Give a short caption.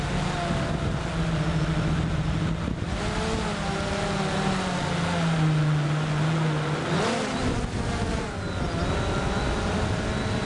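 Storm X3 drone's electric motors and propellers whining, heard through its onboard camera.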